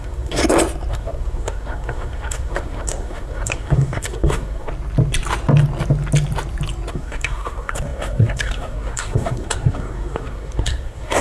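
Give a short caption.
Close-miked chewing and mouth sounds of a person eating rice and egg curry by hand: a steady run of short wet clicks and smacks, with fingers mixing rice and gravy in a steel plate.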